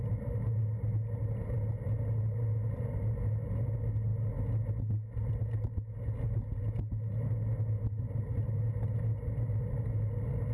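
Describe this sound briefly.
Loud, steady rumble of wind and road vibration picked up by a handlebar-mounted GoPro on a bicycle riding along a wet street.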